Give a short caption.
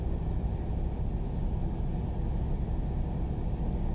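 Steady low drone of a vehicle driving at highway speed, heard from inside the cab: engine hum and tyre and road noise.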